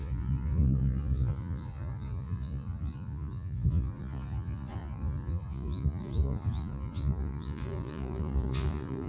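Wind buffeting the microphone as a low, uneven rumble, with small birds chirping in a quick run of short falling notes in the second half. A single sharp click comes near the end.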